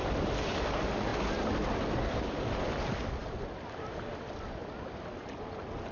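Wind buffeting the microphone over choppy water, with a boat's quad outboard engines running slowly nearby. The rushing noise drops noticeably about three seconds in.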